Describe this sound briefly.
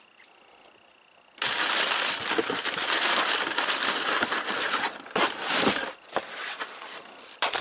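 Cardboard shipping box being cut with a pocket knife and pulled open by hand.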